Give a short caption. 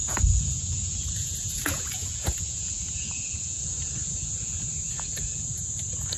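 Steady high-pitched drone of insects from the riverside woods.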